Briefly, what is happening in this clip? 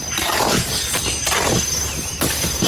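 A hoe scraping and chopping through a pile of sand-and-cement mortar, mixing it by hand.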